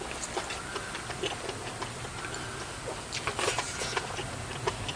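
Close-miked eating: a person chewing a mouthful of hot-pot food, with many small wet clicks and smacks, and a short breathy sound about three and a half seconds in.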